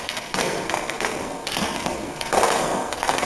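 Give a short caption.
Irregular sharp slaps and stamps from wushu athletes training, with hands striking feet and bodies and feet landing on the floor, echoing in a large hall.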